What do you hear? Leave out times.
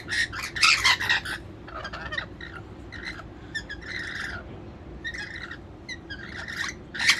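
Rainbow lorikeets chattering at close range in runs of short calls.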